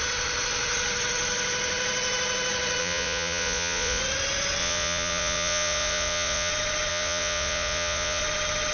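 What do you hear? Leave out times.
Electric drill spinning a Scintilla Vertex magneto by its drive shaft to test it for spark.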